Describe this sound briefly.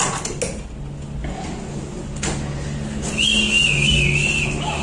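A few light clicks.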